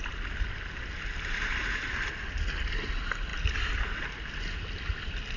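Rushing water of a river rapid around a kayak, a steady hiss, with a low rumble on the microphone and a few faint ticks.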